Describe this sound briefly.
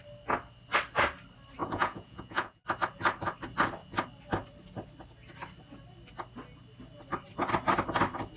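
A spoon stirring and mashing thick, wet Oreo cookie batter in a ceramic bowl: repeated clinks and scrapes of the spoon against the bowl, with some squelching of the batter.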